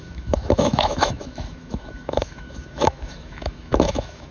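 Irregular knocks, clicks and scrapes of a phone being handled, with fingers rubbing and tapping its case close to the microphone.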